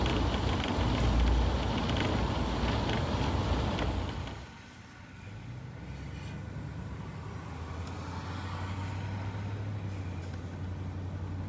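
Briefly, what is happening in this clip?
Ford E-250 van driving, heard from inside the cab.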